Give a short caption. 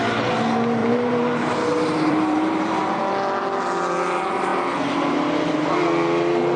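Recorded car engine sound laid over the pictures.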